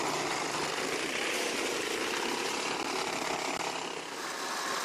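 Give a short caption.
Off-road buggy engine revving hard as the buggy drives and slides through dirt, loud and continuous.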